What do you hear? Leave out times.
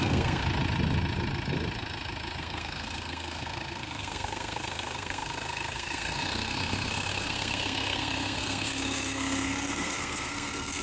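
Mahindra Yuvo tractor's diesel engine running steadily, heard close by in several clips joined by hard cuts.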